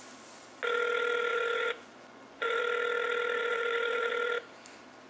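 Telephone ringback tone heard through a phone's speaker while an outgoing call rings: two steady rings, the first about a second long and the second about two seconds.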